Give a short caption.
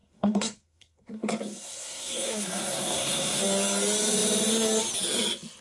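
Cordless angle grinder with a cutting disc cutting through steel square tube, running down after the first cut.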